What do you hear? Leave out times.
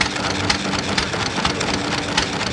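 Antique hit-and-miss stationary engine running.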